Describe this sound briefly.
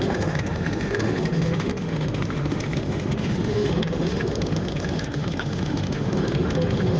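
Water gushing from the opened drain valve of a solar water heater tank and splashing onto concrete.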